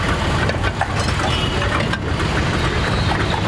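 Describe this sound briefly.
Steady low rumble and hiss of busy street traffic, with no single event standing out.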